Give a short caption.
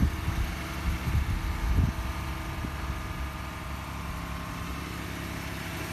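2018 Ford F-150's 2.7-litre twin-turbo EcoBoost V6 cold-started at about 10 degrees.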